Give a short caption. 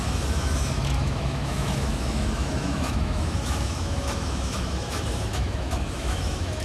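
Light clicks and taps of hands working a plastic mud flap and its fasteners into a car's wheel well.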